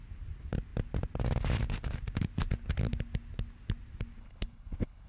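A cat close against a pillow and face makes a brief rustle and a run of sharp little clicks, the clicks spacing out and slowing toward the end.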